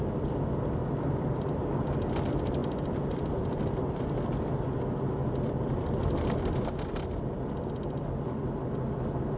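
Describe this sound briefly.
A Jeep driving steadily along a gravel road.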